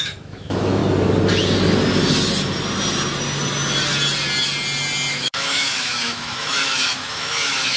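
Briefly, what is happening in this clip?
A few hammer blows on steel at the anvil.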